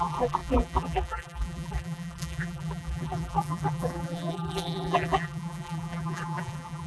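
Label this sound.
chicken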